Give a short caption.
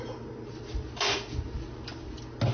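Glass electric kettle being set back on its base, its lid shut and switched on: a handful of sharp clicks and knocks.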